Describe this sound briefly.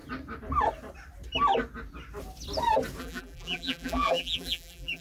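Chicks peeping continually: many short, high, falling cheeps.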